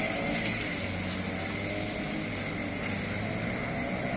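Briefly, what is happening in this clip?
Engine of a small outrigger fishing boat running at sea, its pitch rising and falling again and again as it rides the waves, over a steady hiss of wind and water.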